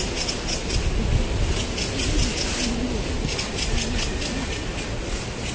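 A small bird in the trees giving a dry, rapid chattering rattle in repeated short bursts, over a low rumble.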